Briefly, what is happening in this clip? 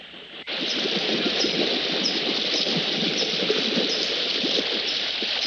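A swimmer doing front crawl in a pool.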